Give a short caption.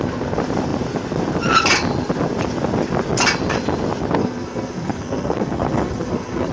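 Drilling rig floor machinery running loudly.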